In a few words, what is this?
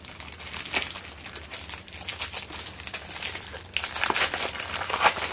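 plastic wrapper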